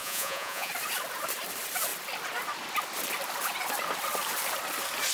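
Sped-up time-lapse audio of hands tying off a guy line on a foil emergency-blanket shelter in snow: a dense, chattering run of quick high clicks and rustles.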